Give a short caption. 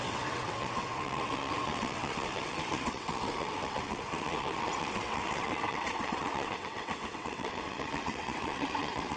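An EMD WDG4 diesel-electric locomotive, with its two-stroke V16 engine, approaching with a rising low hum.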